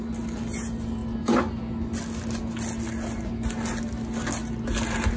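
A single sharp knock about a second in, then a spatula turning venison pieces in a plastic-lined crock pot, with soft squishing and rustling of the plastic liner. A steady low hum runs underneath.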